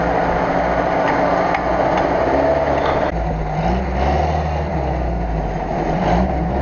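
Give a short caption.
UAZ-469 off-roader's engine working hard in deep mud.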